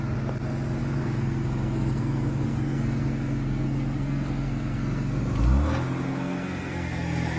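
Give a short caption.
Off-road SUV engines running during a tow-strap recovery.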